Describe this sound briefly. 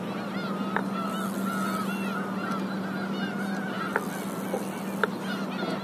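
A flock of birds calling continuously, with many short overlapping honk-like calls, and sharp clicks scattered through it.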